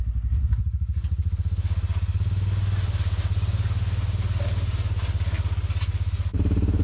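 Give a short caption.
Tractor engine running steadily, with a few light clicks.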